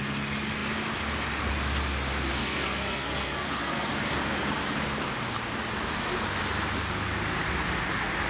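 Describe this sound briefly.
Steady rushing outdoor noise.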